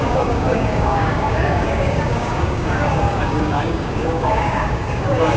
"Terrace at night with student’s voices and barking Lucy in the time of COVID19" Soundscape
Chapter CLXXVIII of Ascolto il tuo cuore, città. I listen to your heart, city
Friday July 16th 2021. Fixed position on an internal terrace at San Salvario district Turin, About than one year and four months after emergency disposition due to the epidemic of COVID19.
Start at 11:22 p.m. end at 9:24 p.m. duration of recording 13'36'', sunset time at 09:20.